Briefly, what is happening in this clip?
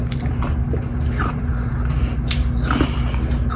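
Mouth sounds of biting and chewing hard frozen ice pops.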